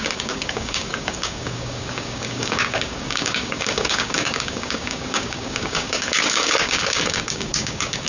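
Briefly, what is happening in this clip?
Crinkling and tearing of the plastic wrapper of a Nongshim Chapaghetti instant-noodle packet and its sauce-powder sachet.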